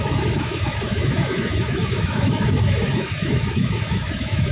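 Steady rush of water pouring through a dam spillway.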